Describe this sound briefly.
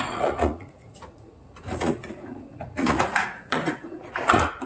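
A built-in stainless dishwasher being shoved into its cabinet opening: an irregular series of scrapes and knocks as its body rubs and bumps against the cabinet.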